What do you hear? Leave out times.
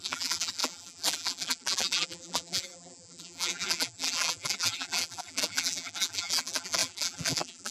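Polystyrene foam block being gouged and scraped with a thin metal rod to bore a hole: rapid, irregular scratchy strokes in runs with short pauses.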